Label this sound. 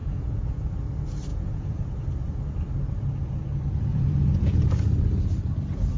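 car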